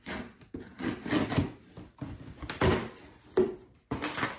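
A knife slitting packing tape on a cardboard shipping box and the cardboard flaps being pulled open, with scraping and rustling and a sharp knock about three seconds in.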